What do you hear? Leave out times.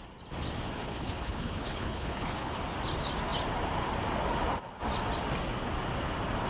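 Steady hum of road traffic, swelling and fading as cars pass.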